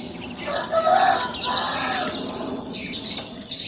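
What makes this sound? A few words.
goat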